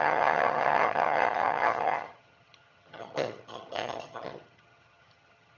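A loud steady noise that cuts off about two seconds in, followed by a few short scrapes and clicks from plastic quick-release bar clamps being handled.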